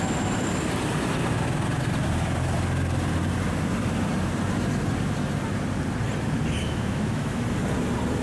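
Steady road traffic noise with a low engine rumble that swells around one and a half to two and a half seconds in.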